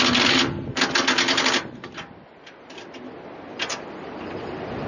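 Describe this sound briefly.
Milwaukee cordless impact gun hammering as it drives the bolts that mount bucket hooks on a tractor's loader bucket.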